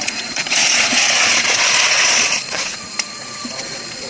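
Plastic sachet crinkling and rustling as it is handled and emptied over a tub of fish bait, for about two seconds, with a few small clicks, then dying down.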